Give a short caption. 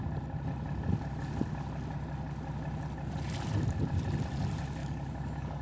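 A motorboat's engine running steadily, a constant hum, with a few brief knocks and bumps.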